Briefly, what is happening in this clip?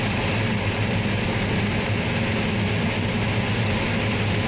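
Combine harvester with a corn head harvesting standing corn: a loud, steady mechanical drone of the engine and running header that holds even throughout.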